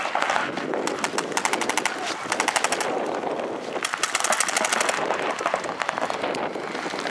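Paintball markers firing in rapid strings of sharp pops, one run a little under two seconds long starting about one and a half seconds in, another about four seconds in.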